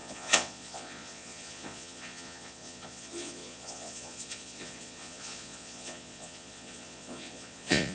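Scrambled eggs sizzling quietly in a nonstick frying pan while a spatula stirs them, with a sharp tap about half a second in and a louder knock near the end.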